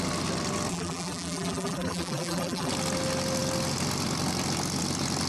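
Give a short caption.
Supermarine Spitfire's V12 piston engine running steadily with its propeller turning as the fighter taxis.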